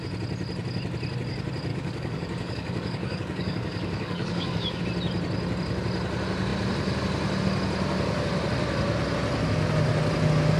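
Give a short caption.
Engines of a group of ATVs (quad bikes) running as they ride along a dirt track.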